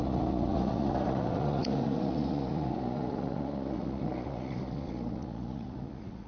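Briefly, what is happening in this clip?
Traffic crossing the bridge overhead, heard from underneath.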